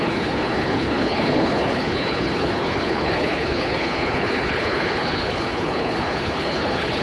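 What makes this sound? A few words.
jet engine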